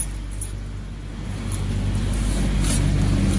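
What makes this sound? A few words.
vehicle engine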